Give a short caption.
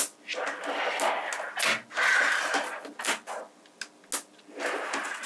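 Small neodymium magnetic balls clicking and clattering together as they are assembled by hand.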